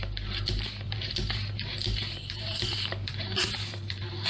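Handheld manual espresso maker being hand-pumped to press hot water through the coffee: a string of irregular clicks and short squishing strokes from the pump, over a steady low hum. Espresso starts to run out near the end.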